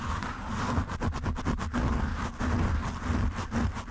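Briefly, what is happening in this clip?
Fingertips scratching and rubbing a foam microphone windscreen right on the mic: a continuous rough scratching with a deep rumble and dense fine crackles.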